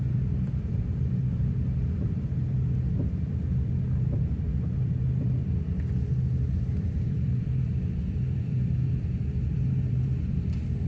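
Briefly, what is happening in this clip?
Jet airliner cabin noise while taxiing: the engines at low power and the airframe rolling make a steady low rumble. A deep hum in it throbs in a slow, even beat.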